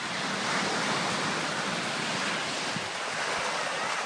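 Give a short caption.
Sea surf breaking and washing up a sandy beach: a steady rushing hiss that swells and eases, with wind mixed in.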